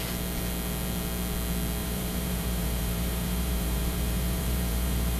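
Steady low electrical mains hum with a faint hiss over it.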